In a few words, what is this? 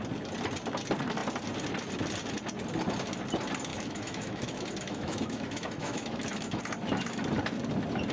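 cable car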